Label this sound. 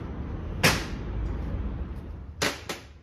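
hand tools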